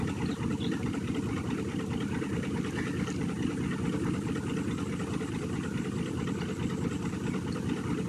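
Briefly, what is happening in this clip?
Steady low rumble of an idling engine, even throughout with no separate knocks or calls.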